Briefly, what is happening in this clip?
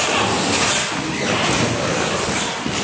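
Rustling movement noise.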